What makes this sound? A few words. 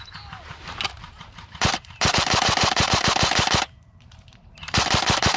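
airsoft gun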